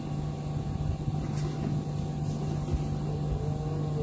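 Outdoor background during a pause in talk: a steady low hum with wind rumbling on the microphone.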